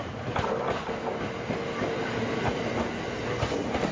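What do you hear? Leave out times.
JR West 227 series electric train passing close by, its wheels clattering rhythmically over the rail joints.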